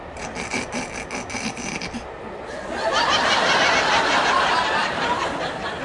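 Studio audience laughter, scattered chuckles at first and then a fuller wave of laughing from about two and a half seconds in, over the steady rumble of a moving railway carriage.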